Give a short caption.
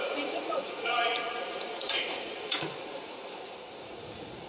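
Speech: a coach talking close up to a badminton player, with a few sharp clicks.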